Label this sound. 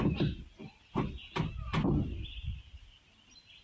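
wood knocking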